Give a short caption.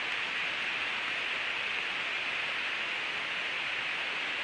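Heavy rain falling on the forest leaves, a steady even hiss.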